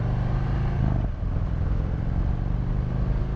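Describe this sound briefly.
Harley-Davidson Road Glide Special's V-twin through Rinehart slimline true-dual exhausts, pulling hard while the motorcycle accelerates.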